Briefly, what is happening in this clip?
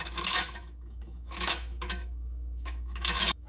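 Painted wooden beads on a bead-maze toy's wire loops clicking and clattering against one another as they are pushed along and drop, in an irregular run of sharp clacks.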